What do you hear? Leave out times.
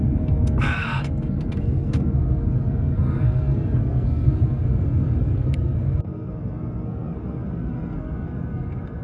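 Vehicle running, heard from inside the cab as a steady low rumble, with handling knocks and a brief rustle on the microphone.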